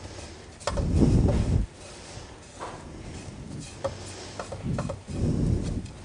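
A silicone spatula stirring and scraping dry oatmeal around a non-stick frying pan as it dry-roasts, in a stroke about a second in and another near the end, with a few light clicks between.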